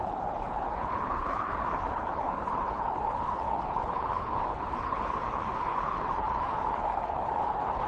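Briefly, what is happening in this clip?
Strong wind blowing through a snow-covered forest: a steady rushing hiss whose pitch slowly wavers up and down.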